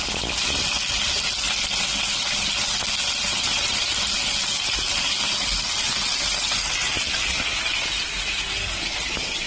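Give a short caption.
Turmeric-coated fish steaks sizzling steadily in hot oil in a black pan.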